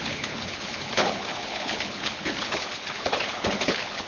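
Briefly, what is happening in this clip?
Heavy rain and hail pouring down, a steady dense hiss broken by many irregular sharp knocks of hailstones striking hard surfaces, more frequent in the later part.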